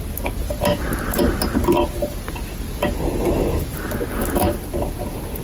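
A few faint clicks and ticks of a wire whip finisher being worked around the thread at the head of a fly in a fly-tying vise, the sharpest click about three-quarters of the way through.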